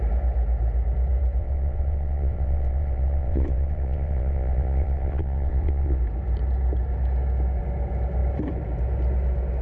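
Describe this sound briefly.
Underwater noise around a camera being towed behind a boat: a steady low rumble of water rushing past the housing, over the steady hum of the towing boat's engine and propeller, with scattered faint clicks.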